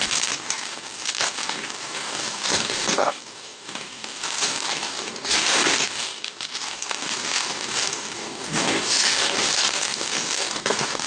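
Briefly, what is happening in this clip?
Large sheet of bubble wrap being pulled about and unwrapped right against a phone's microphone. The plastic crinkles and rustles unevenly, with scattered sharp crackles and a few louder bursts.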